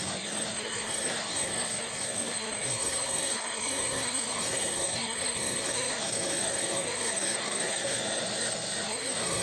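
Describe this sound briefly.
Small RC model jet turbine running on a test stand: a loud, steady rushing roar with a high, level whine.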